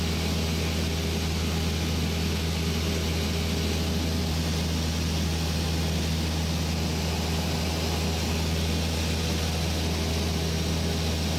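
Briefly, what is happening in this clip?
Cessna light aircraft's piston engine and propeller heard from inside the cabin in steady flight: a loud, even drone that does not change.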